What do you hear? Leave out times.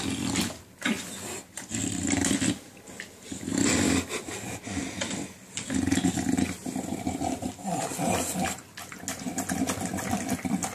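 English bulldog's breathing and eating noises at a stainless steel bowl of raw minced meat, coming in irregular bursts with short pauses between them.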